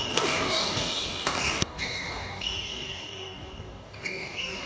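Badminton rally: rackets striking the shuttlecock, three sharp hits within the first two seconds, with shoes squeaking on the court floor.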